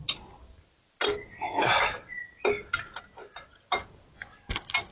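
Scattered light clicks and taps as parts at the front of a BMW R1100R's engine are handled and worked loose, with a brief rustle about a second in and the clicks coming more often in the second half.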